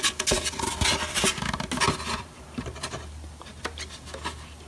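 Wooden cat-house panels being handled and fitted together: light knocks, clicks and rubbing, busiest in the first two seconds, with one sharper knock about half a second in, then only a few faint ticks.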